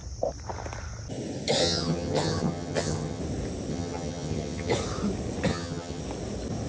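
Coughing: three harsh coughs close together about one and a half seconds in, the first the loudest, then two more about four and a half seconds in.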